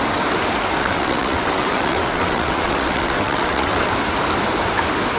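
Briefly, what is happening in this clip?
Mountain river water rushing steadily over stones.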